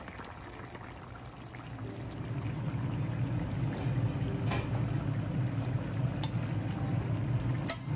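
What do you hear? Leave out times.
Charcoal being heated over a stove flame for smoking the karahi.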